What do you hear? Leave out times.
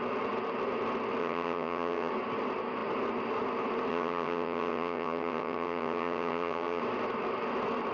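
Bathroom exhaust fan running steadily: an even, unchanging whir of moving air with a steady hum in it.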